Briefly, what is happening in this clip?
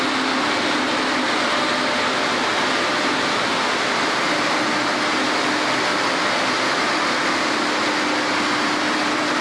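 Small hydropower plant's horizontal water turbine and generator running steadily during commissioning: a loud, even rushing noise with a steady hum.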